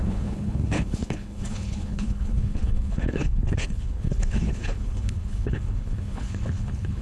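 An engine running steadily, with scattered sharp clicks and knocks over it.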